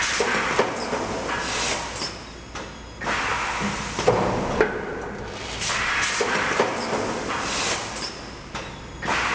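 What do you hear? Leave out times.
Thermoforming machine running through its cycle.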